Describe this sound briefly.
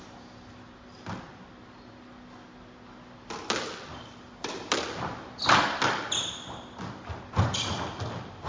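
Squash ball being struck by rackets and smacking off the court walls in two bursts of play, with sneakers squeaking on the wooden floor, echoing in the enclosed court. Quieter stretches between the bursts hold footsteps and a steady low ventilation-like hum.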